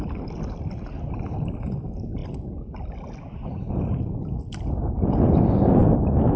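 Wind buffeting the microphone with water sloshing against the canoe hull, swelling louder near the end. A single sharp click sounds a little after four and a half seconds in.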